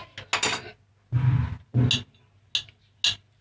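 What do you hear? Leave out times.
Water pump pliers and a braided hose's threaded nut being worked loose from a wall angle valve: a string of sharp metallic clicks and ticks at uneven intervals.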